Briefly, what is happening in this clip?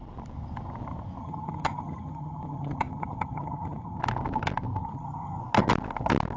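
Bicycle rattling and clattering over paving blocks, with frequent sharp knocks from the frame and fork throughout. It is a suspension test in which the front shock barely moves.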